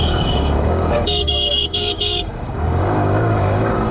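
Motorcycle engine running at low speed, with a vehicle horn beeping briefly at the start and then sounding several quick honks in a row about a second in.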